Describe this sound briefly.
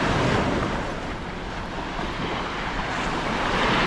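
Small Gulf of Mexico waves breaking and washing up the beach.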